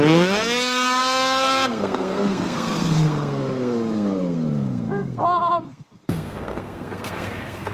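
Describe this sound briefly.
Snowmobile engine revving up.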